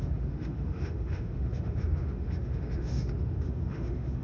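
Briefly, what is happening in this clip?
Ecoline brush pen stroking across sketchbook paper: a run of soft, irregular scratchy strokes.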